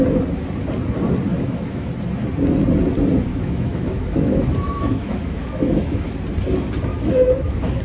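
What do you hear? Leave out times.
Kintetsu electric commuter train running on the Shigi Line, heard from inside the front car: a steady, uneven rumble of wheels on rails and running gear.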